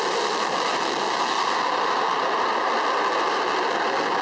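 Steady, loud roar of an F-35A's single F135 afterburning turbofan, with the afterburner lit as the jet pulls up in a climb.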